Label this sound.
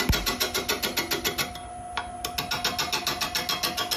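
wood lathe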